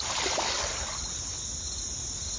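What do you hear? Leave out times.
Steady high-pitched insect chorus of crickets.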